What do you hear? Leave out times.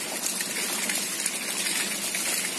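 Maruti Suzuki Alto 800's small three-cylinder petrol engine running steadily at low speed, with the tyres churning and slopping through wet, sloppy mud.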